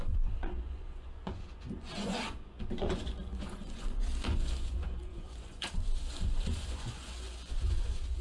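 Plastic shrink wrap being torn and crinkled off a Panini Flawless card box, with rubbing and a scattering of sharp clicks and knocks as the box is handled and set down.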